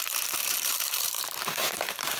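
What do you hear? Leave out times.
Blue plastic bag of 6 mm airsoft BBs crinkling as the BBs are poured from its spout into an airsoft magazine's feed opening.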